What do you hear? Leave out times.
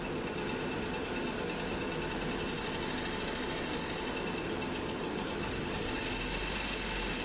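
Honda D16 four-cylinder engine in an EK Civic idling steadily as it warms up.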